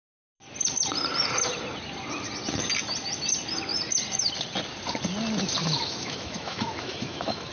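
After about a second of silence, faint outdoor ambience with small birds chirping in quick, high twitters, a few soft clicks, and a short low call about halfway through.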